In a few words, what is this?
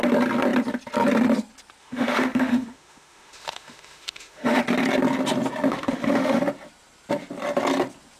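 animal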